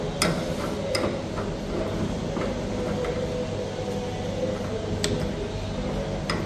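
A few short, sharp clicks from a tissue block being fitted and clamped into a microtome's block holder, over a steady low hum.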